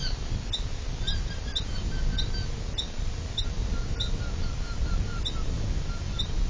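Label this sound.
chirp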